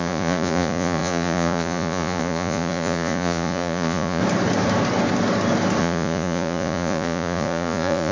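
Fabric-dyeing jigger machine running steadily, winding wet cloth from roller to roller through the dye bath: an even, loud mechanical running noise with a faint steady whine and light ticking.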